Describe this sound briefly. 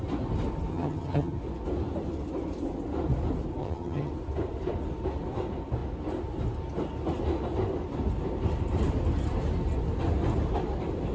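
R62A subway train running between stations, a steady loud rumble of wheels on rail with clickety-clack over the rail joints, heard from inside the car.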